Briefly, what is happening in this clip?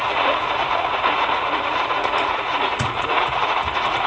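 Tecsun PL-330 shortwave receiver playing a weak, unidentified broadcast buried in static and hiss.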